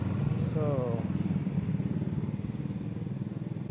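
A vehicle engine running steadily close by, with a short bit of a person's voice about a second in.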